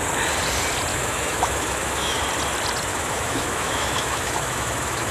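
Insects chirping steadily over a quiet outdoor hiss, with a single small click about one and a half seconds in.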